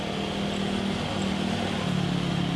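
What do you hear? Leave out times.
Airbus A320neo's twin jet engines at takeoff power during the takeoff roll: a steady jet noise with a low hum.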